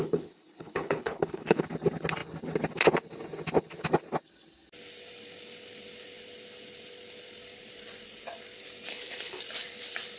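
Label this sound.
frying onions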